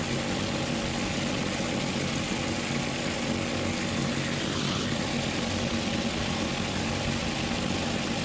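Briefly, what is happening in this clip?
Pressure-washer surface cleaner running over roof tiles: a steady mechanical drone under the hiss of its spinning water jets.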